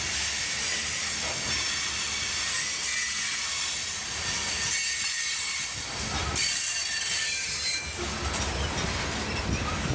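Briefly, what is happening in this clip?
Loaded coal hopper cars of a long freight train rolling past, steel wheels rumbling over the rail with high-pitched flange squeal that comes and goes.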